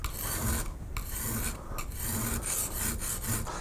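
Steel skew chisel being honed on a coarse oiled bench stone: a repeated scraping of the bevel across the stone in strokes with brief breaks, merging the bevels into one rounded cutting edge.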